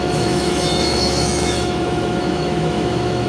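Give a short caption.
Steady hum of a workshop machine's motor running at constant speed.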